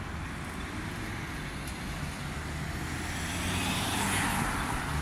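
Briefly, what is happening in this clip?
City street traffic: a steady rumble of cars and engines.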